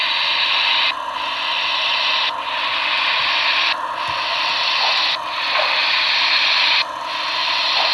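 Steam-locomotive hiss played through the small speaker of a Broadway Limited Santa Fe Blue Goose 4-6-4 model's sound decoder, a steady rush that dips and swells again about every second and a half.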